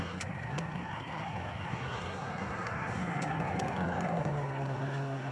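A passing vehicle's engine: a steady hum that grows louder and drops in pitch about four and a half seconds in as it goes by, with a few small clicks.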